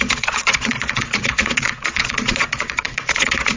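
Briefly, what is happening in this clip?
Fast typing on a computer keyboard: a dense, continuous run of keystroke clicks that starts a moment in.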